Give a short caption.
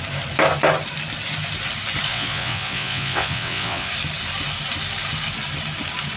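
Sliced onion, carrot and capsicum sizzling steadily in hot oil in a non-stick pan.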